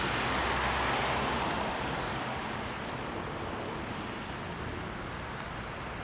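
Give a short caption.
Steady hiss of rain falling on a wet road and track bed.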